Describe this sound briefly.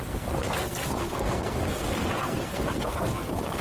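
Strong wind buffeting the microphone on the open deck of a small fishing boat running through rough, choppy sea, with the rush of waves and spray along the hull.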